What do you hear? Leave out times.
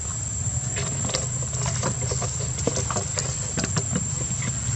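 Juvenile macaques scuffling over an empty plastic water bottle: scattered crinkles, taps and scrabbling on stone.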